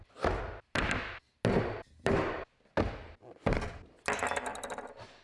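A steady series of about nine heavy thuds, roughly one every two-thirds of a second, each dying away quickly, with a fast high rattle of clicks in the last couple of seconds.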